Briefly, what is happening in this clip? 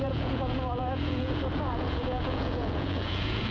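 Motorcycle engine running at a steady cruising speed, with wind rumble on the microphone.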